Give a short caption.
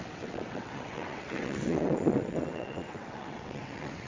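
Busy city street ambience, with road traffic passing now and then, each vehicle rising and fading over a steady background noise.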